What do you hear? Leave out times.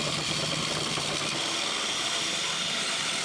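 A turning gouge cutting into a bowl blank spinning on a wood lathe: a steady hiss of shavings peeling off the wood.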